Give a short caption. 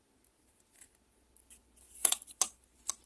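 Handling noise from the plastic housing of a car's cooling-fan resistor module: a few sharp plastic clicks and short scrapes.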